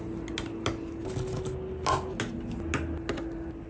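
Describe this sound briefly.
Light scattered clicks and taps of small smartphone parts and hand tools being handled.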